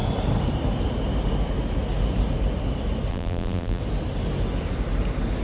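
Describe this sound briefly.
Steady rumble of city road traffic.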